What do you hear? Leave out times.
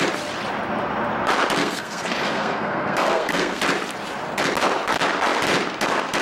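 Huge 25-shot Roman candle cake firing its shots one after another.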